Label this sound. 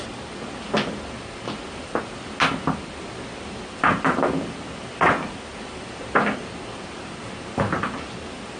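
rocks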